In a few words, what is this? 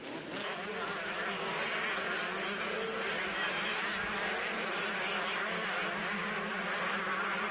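motocross bike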